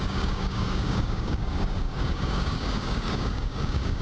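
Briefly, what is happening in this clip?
Motorcycle riding at highway speed, recorded from the rider's helmet: a steady engine drone buried under dense wind rush on the microphone.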